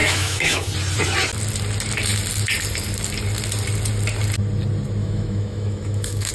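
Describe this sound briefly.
Ground meat and diced vegetables sizzling in a wok while a spatula stirs them, with sharp scrapes and clicks against the pan.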